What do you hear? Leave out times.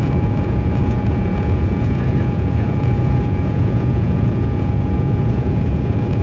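Jet airliner's engines at take-off and climb power, heard inside the passenger cabin: a steady, loud low rumble with a steady high-pitched whine over it.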